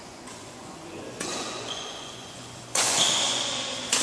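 Badminton rackets striking a shuttlecock in a rally: about four sharp hits, roughly one and a half seconds apart, the loudest about three seconds in. Each hit rings in the large hall, and short high squeaks follow the later hits.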